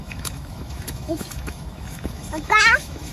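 A toddler's short, high-pitched squeal about two and a half seconds in, wavering in pitch, over scattered footsteps on pavement.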